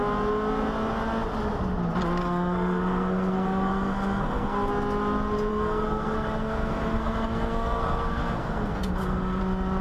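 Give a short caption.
Opel Kadett E race car engine heard from inside the stripped cabin at full throttle.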